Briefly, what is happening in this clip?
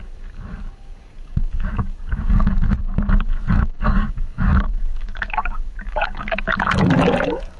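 Sea water sloshing and splashing around an action camera held at the surface, with many irregular knocks and thumps.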